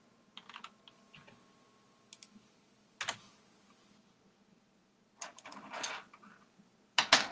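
Computer keyboard keys tapped in short, irregular clusters as numbers for a division are keyed in, with a louder clack near the end.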